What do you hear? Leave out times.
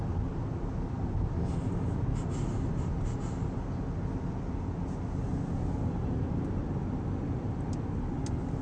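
Steady road and engine noise heard inside a car's cabin while it drives at highway speed, with a few faint clicks.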